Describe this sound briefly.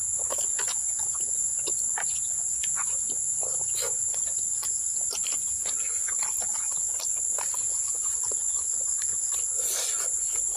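Steady high-pitched trilling of field insects, with frequent short, wet clicks and smacks of close-up chewing and of fingers handling soft boiled cow skin in chili sauce.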